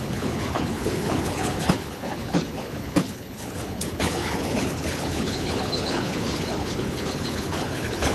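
A diesel-hauled freight train rolling past: its locomotives run with a steady low rumble, and the wheels click and knock over the rail joints every second or so, then boxcars follow.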